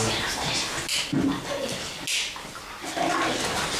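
Children's voices in a small room, in short stretches, with two brief hissing sounds about one and two seconds in.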